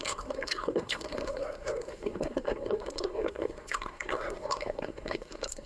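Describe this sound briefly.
Close-miked eating sounds: chewing with many short wet clicks and smacks from a mouthful of spicy, saucy noodles and chicken feet.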